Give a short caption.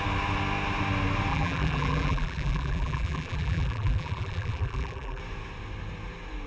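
Jet ski engine running under way with the rush of water.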